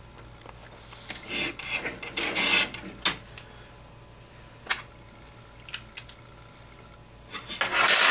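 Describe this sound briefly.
Hands handling and fitting HPI Baja SS suspension parts, a hub carrier being worked onto the front A-arms: scattered clicks, knocks and rubbing of parts against each other.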